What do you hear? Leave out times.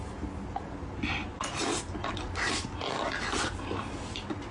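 Slurping soft pork brain and spicy broth off a spoon.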